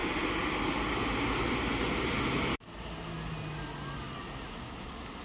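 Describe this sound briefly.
Heavy vehicles and small mountain buses driving past on a hill road, their engines running hard.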